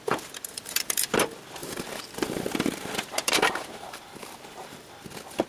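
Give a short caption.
A utility knife cutting through ceramic fibre insulation blanket along a square and a steel rule, with irregular sharp clicks and knocks from the knife and tools being handled on the bench.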